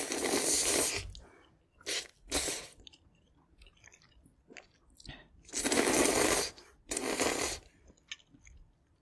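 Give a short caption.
Close-miked slurping of thin noodles out of spicy perilla-seed gamjatang broth: about half a dozen long, wet slurps, with soft chewing and mouth clicks in between.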